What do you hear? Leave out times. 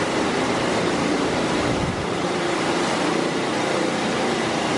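PDQ Tandem automatic car wash at work: spinning side brushes and water spray beating on a car, over a steady machine hum.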